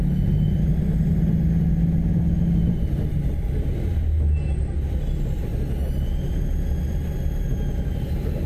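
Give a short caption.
KiHa 30 and KiHa 37 diesel railcars heard from on board while moving at a crawl: a steady engine and wheel rumble, with a faint high wheel squeal that rises and fades several times.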